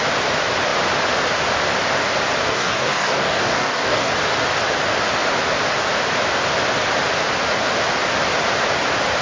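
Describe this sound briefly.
Heavy rain falling steadily: a dense, even hiss with no separate drops, gusts or thunder standing out.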